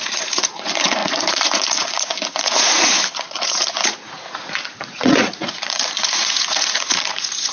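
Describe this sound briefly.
Clear plastic packaging crinkling and tearing as parts are worked loose from a cardboard box insert, an irregular crackle with a few sharper snaps.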